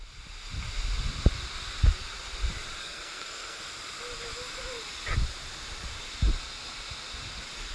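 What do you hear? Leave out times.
Steady rush of a waterfall close by, with irregular low thumps of spray and wind buffeting the microphone.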